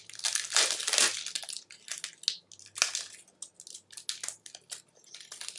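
Foil trading-card pack wrapper being torn open and crinkled by hand, densest in the first second and a half, then scattered smaller crackles.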